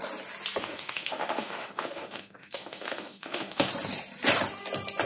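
Packaging rustling and crinkling, with many quick irregular clicks and snaps, as a boxed solar light is unwrapped by hand.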